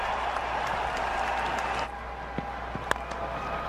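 Stadium crowd applauding a boundary in a cricket broadcast, heard at low level. It drops away suddenly about halfway through to quieter ground ambience, with a few faint clicks.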